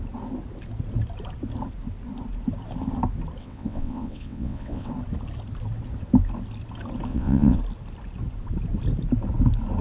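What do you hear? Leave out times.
Wooden kayak under way: water lapping and gurgling along the hull.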